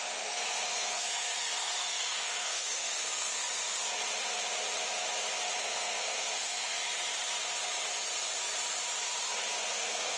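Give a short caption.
Warrior W0506 combination belt-and-disc sander running steadily, its sanding belt rasping on a length of wood held against it over the motor's steady hum.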